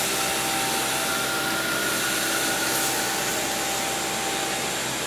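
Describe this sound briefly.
Steady hiss and hum of a large, busy exhibition hall, with a faint murmur of voices.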